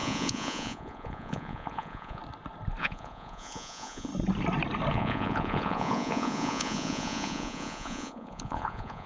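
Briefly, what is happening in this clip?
Scuba diver breathing through a regulator underwater: a hiss on each inhale and a rush of bubbles on each exhale, rising and falling in a slow cycle of breaths.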